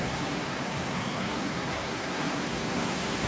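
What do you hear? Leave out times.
Tall waterfall plunging down a cliff onto rocks: a steady, even rush of falling water.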